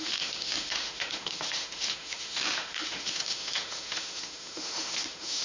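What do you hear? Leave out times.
A sheet of paper being folded and creased by hand: irregular crisp rustling and crinkling as the folds are pressed flat against a table.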